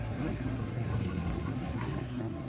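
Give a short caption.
Motorcycle engines running.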